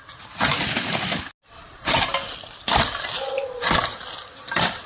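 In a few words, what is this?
chopping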